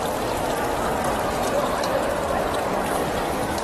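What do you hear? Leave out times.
Small indoor fountain's water jets splashing steadily into a pool.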